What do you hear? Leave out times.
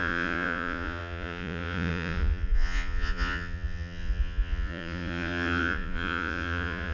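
Motocross dirt bike engine heard from the rider's helmet, revving hard and rising and falling in pitch again and again as the bike accelerates, shifts and backs off through the corners, with clatter from the rough track.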